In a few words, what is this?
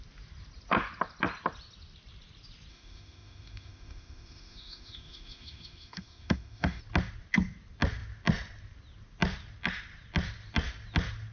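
wood knocking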